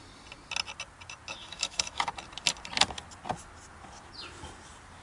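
Irregular light clicks and scrapes of a front license-plate bracket and its screws being fitted by hand against a car's plastic front grille.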